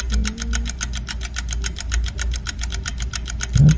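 Rapid, very even clicking or ticking, about ten strokes a second, over a low steady hum.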